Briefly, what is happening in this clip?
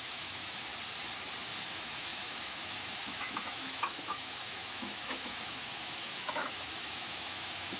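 Potato sticks deep-frying in hot oil in a pan: a steady, hissing sizzle with scattered small pops.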